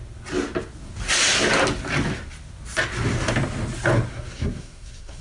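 Hand tools, a brad gun among them, being set down and moved about on a tabletop: scattered knocks and clunks, with a longer sliding rustle about one and a half seconds in.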